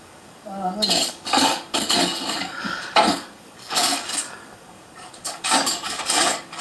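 Kitchen utensils clattering in a drawer as a hand rummages through it, in irregular bursts starting about half a second in.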